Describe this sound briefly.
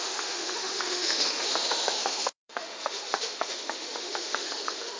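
Metal shopping trolley pushed quickly across a smooth concrete floor, its wheels and wire basket rattling, with many quick clicks over a steady rushing noise.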